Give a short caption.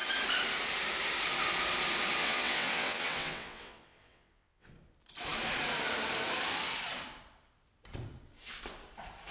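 Cordless drill driving a carbide hole saw through a drywall ceiling. A few short bursts of the motor.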